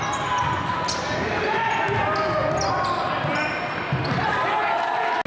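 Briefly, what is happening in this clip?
A basketball bouncing on a hardwood gym floor during live play, with indistinct voices of players and spectators echoing around the gym.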